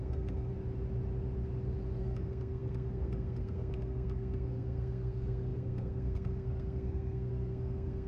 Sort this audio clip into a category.
Soundscapes > Urban